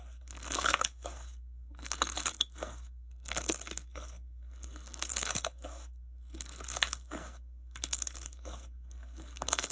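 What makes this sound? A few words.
slime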